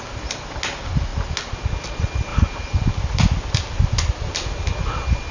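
Pileated woodpecker pecking at a log as it feeds: about ten sharp, irregular taps, several in a quick run around the middle, over a low rumble.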